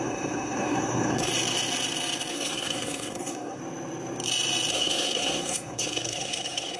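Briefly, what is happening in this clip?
Bandsaw running steadily, its blade cutting thin lite plywood in a string of short cuts, each heard as a burst of rasping hiss over the motor's hum.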